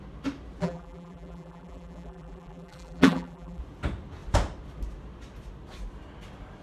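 A series of separate knocks and clunks of things being handled in a kitchen. The loudest comes about three seconds in, with a strong second one a little later and quieter taps either side.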